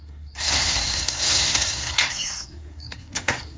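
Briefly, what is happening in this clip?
Cordless impact driver running in about six short bursts, loosening the bolts of a pickup's front driveshaft, with a few metallic clicks of bolts and tools between them. Crickets chirp steadily in the background.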